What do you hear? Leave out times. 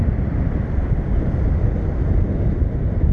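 Wind buffeting an action camera mounted outside on a car's roof, mixed with road and traffic noise as the car drives through city streets.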